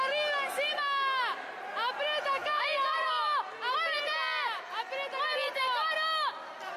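High-pitched shouting from spectators: a string of loud calls that stops about six and a half seconds in, over background crowd chatter in a large hall.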